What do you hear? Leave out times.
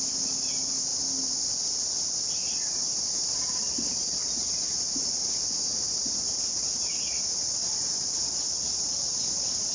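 Steady high-pitched drone of an insect chorus.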